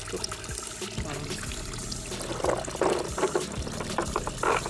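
Shallow water trickling over rocks in a stream, with a run of short, louder splashes about two and a half to four and a half seconds in.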